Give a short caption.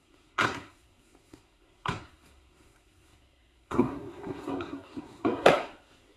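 Thick cardboard game boards being unfolded, handled and set down on a wooden table: an irregular run of soft knocks, slaps and brief sliding rustles with short quiet gaps between them.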